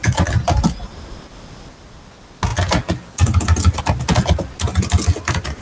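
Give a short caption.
Typing on a computer keyboard.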